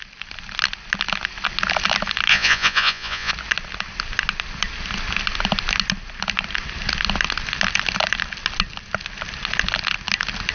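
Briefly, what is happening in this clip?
Raindrops striking a GoPro's housing.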